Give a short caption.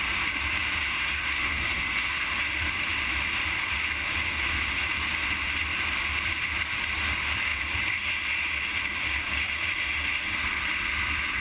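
Steady rush of wind on the microphone mixed with tyre noise on asphalt while travelling along the road; an even, unchanging noise with a low rumble underneath.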